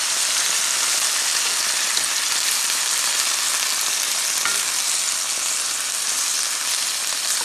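Vegetable stir fry sizzling steadily in a braiser: collard greens, broccoli and bean sprouts cooking down in soy and hoisin sauce, with a few light clicks.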